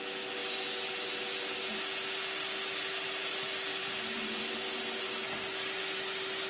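Vacuum cleaner running steadily, a steady rushing noise with a constant motor hum, as its nozzle is worked along the sink edge of a concrete countertop.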